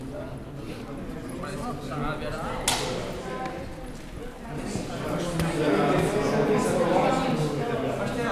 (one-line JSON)
{"title": "ESAD.CR, Caldas da Rainha - Walk: ESAD.CR---Casa Bernardo", "date": "2014-02-25 14:00:00", "description": "Walk from ESAD.CR to Casa Bernardo\nRecorded w/ Zoom H4n.", "latitude": "39.39", "longitude": "-9.14", "timezone": "Europe/Lisbon"}